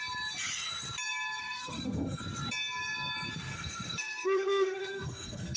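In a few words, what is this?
steam locomotive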